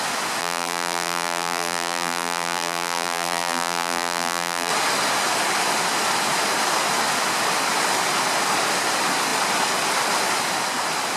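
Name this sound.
stream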